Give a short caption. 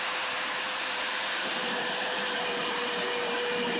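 Fein KBM 32 Q magnetic core drill running steadily under load with a constant motor whine, its 18 mm annular cutter boring into a steel beam.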